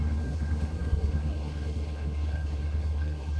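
An EMD SD60 diesel locomotive runs past close by, and a string of tank cars follows it, rolling over the rails with a heavy, steady rumble. A grade-crossing bell rings at a steady, high pitch over the rumble.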